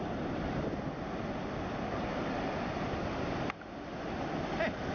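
Ocean surf breaking and washing in a steady rush, with wind on the microphone. About three and a half seconds in there is a sharp click and the sound drops suddenly, then builds again.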